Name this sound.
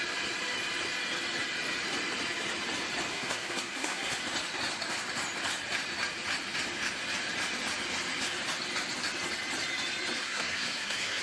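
freight train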